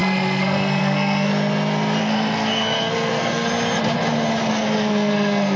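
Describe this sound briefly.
Mercedes 190E 2.3-16's four-cylinder 16-valve engine running hard, heard from inside the rally car's cabin.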